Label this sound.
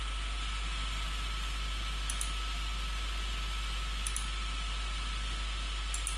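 computer mouse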